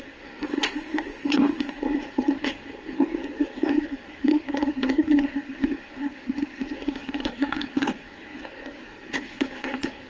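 Precision screwdriver unscrewing small screws from a phone's plastic back frame: scattered light clicks and taps of the bit and tool on the case, with a soft rubbing sound from about three to eight seconds in.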